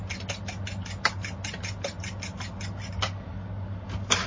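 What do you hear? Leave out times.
A fork beating eggs in a bowl.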